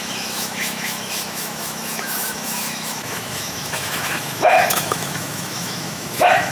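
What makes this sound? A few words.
puppy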